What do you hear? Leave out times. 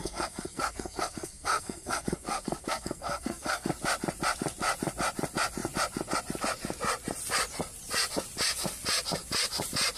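Bellows of a tin bee smoker squeezed rapidly, each stroke pushing a puff of air through the firebox to get the freshly lit coconut husk smouldering.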